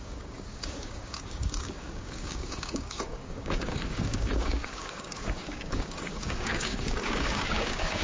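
Mountain bike rolling down a rocky trail: tyres running over stones, with many small knocks and rattles from the bike, and wind rumbling on the chest-mounted microphone. It gets louder in the last two seconds.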